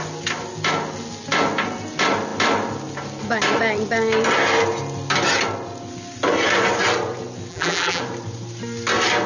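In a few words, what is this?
griddle spatula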